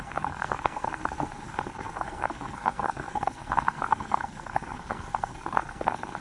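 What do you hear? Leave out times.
Chicken gravy boiling hard in a metal pot: a dense, continuous crackle of small bubbles popping.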